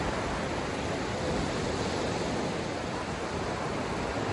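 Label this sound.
waves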